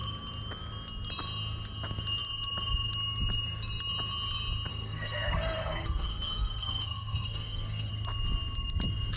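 Bells on a small flock of sheep clanking and jingling continuously as the sheep feed, with one sheep bleating about five seconds in.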